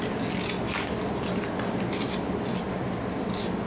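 Small red-handled craft scissors snipping through a folded paper flower: a few quiet cuts, the clearest about a second in.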